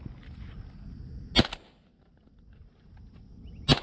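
Two shotgun shots about two seconds apart, each a sharp report, with a faint insect buzz in the background.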